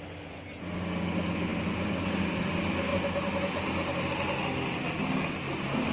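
Engines of heavy diesel trucks and a bus running, getting louder about half a second in.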